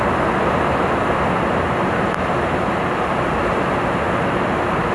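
Steady rushing noise of a Boeing 777-200LR airliner touching down on a rain-soaked runway in heavy rain, with a single sharp click a little over two seconds in.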